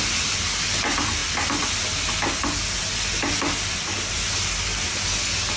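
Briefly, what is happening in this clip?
Green chickpeas and tomato-onion masala sizzling steadily in a frying pan as a wooden spatula stirs them. The spatula gives occasional sharp knocks against the pan.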